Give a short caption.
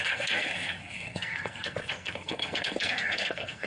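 Dog eating from a hand-held metal pan.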